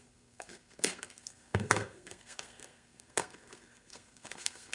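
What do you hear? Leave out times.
A stiff clear plastic clamshell blister pack being cut open with scissors and pulled apart by hand: irregular sharp snips, cracks and crinkles of the plastic, with short pauses between them.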